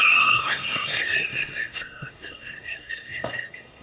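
A man's voice breaking into a long, thin, high-pitched squeak that wavers up and down like a whistle, loudest at first and fading out near the end. It is the damaged voice left by a botched tonsil operation.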